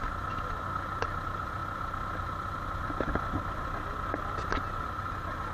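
Vehicle engine idling steadily, with a few sharp clicks and knocks, the loudest about five seconds in.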